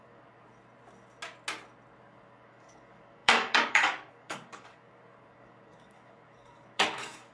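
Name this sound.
clinking objects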